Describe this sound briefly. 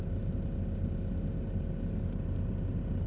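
Steady low rumble inside a car's cabin, its engine running as it creeps along in slow traffic, with a steady hum and a few faint ticks.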